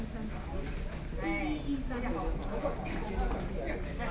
National Yang-Ming University Hospital, Yilan City - In the hospital lobby
In the hospital lobby, Old people are waiting to receive medication, Between incoming and outgoing person, Binaural recordings, Zoom H4n+ Soundman OKM II